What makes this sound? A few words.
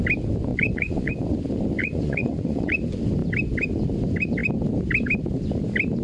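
bulbul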